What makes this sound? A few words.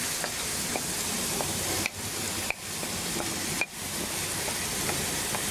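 frying vegetables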